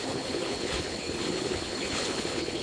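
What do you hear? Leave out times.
Insects droning steadily.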